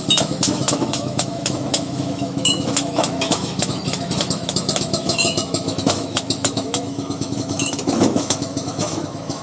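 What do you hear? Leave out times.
A small engine running steadily.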